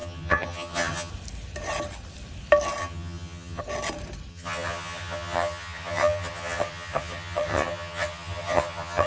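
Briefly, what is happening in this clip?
Grapefruit juice sizzling on sugar in a hot cast iron pan, with scattered sharp pops. In the latter part a steadier hiss comes in as a wooden spoon stirs and scrapes the syrup against the pan.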